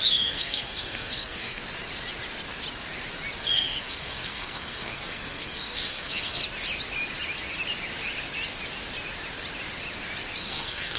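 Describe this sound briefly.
Rural summer-morning ambience.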